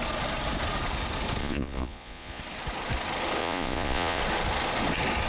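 1.8-litre four-cylinder petrol engine of a Holden Astra idling under the open bonnet. About one and a half seconds in, the sound drops off sharply and a thin high whine stops, then the engine sound builds back up over the next couple of seconds, with a few light clicks.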